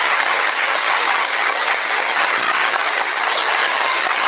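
Audience of adults and children applauding: dense, even clapping.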